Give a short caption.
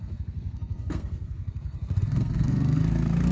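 Quad ATV engine idling with an even low chugging.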